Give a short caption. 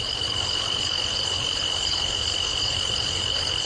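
A dense chorus of crickets and other insects trilling without a break: one steady high-pitched tone with higher shimmering layers above it, over a low rumble of wind on the microphone.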